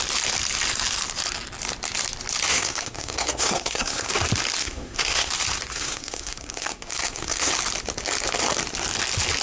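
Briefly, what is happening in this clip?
Trading card pack wrappers being torn open and crinkled while stacks of cards are handled: a continuous run of irregular crackles, rustles and short tearing sounds.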